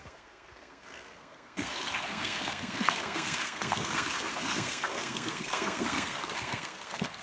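Fast river current rushing and splashing close by, starting suddenly about one and a half seconds in after a brief lull.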